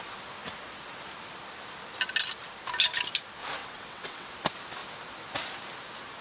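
Heavy wool blanket being spread and smoothed by hand on the ground, with soft cloth rustles and a few short sharp clinks and scrapes between about two and three seconds in, over a steady background hiss.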